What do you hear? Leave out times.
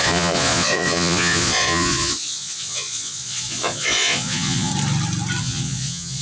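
Ginger, shallots and green chilies sizzling in an aluminium pot, stirred with a metal spoon.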